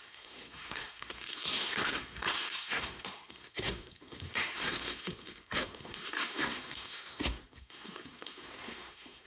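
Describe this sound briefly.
Hands kneading, squeezing and folding a large batch of glossy slime mixed with clay and glitter, giving irregular sticky squishing and crackling.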